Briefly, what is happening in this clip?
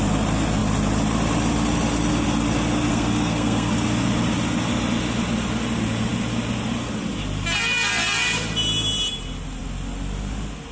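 JCB 3DX backhoe loader's diesel engine running and working as it moves earth.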